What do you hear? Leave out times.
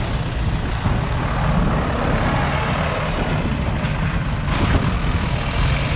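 Diesel farm tractor engine working under load while pushing soil, a steady loud drone with exhaust noise.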